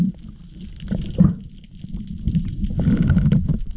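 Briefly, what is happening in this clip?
Water sloshing and gurgling close to the microphone while a spearfisher swims at the surface, with many sharp clicks.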